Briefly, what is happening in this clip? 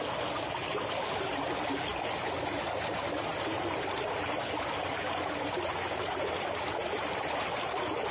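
Small, shallow stream running over stones: a steady burble of flowing water.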